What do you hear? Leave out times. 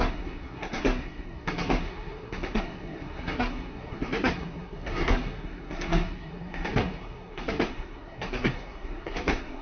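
Inside a Class 156 Sprinter diesel multiple unit running along the line.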